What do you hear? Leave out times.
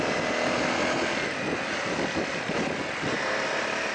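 Honda CRF250L's single-cylinder four-stroke engine running while riding, its revs climbing and dropping several times as the throttle and gears change, with tyres crunching over a gravel road.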